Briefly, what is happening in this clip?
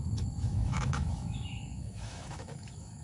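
Wet cotton T-shirt rustling and rubbing as it is pulled down over a bird cage, with a few sharp clicks of the cage being handled and a low rumble of handling noise.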